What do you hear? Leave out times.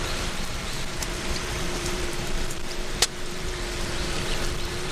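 Loud, steady rush of water through the gorge.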